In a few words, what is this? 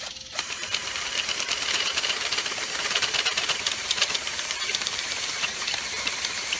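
power drill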